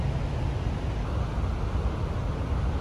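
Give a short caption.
Wind buffeting the microphone.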